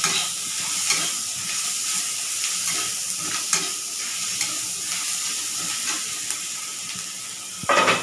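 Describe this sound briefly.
Sliced onions sizzling in hot oil in a kadhai while a metal spatula stirs them, with frequent clinks and scrapes of the spatula against the pan.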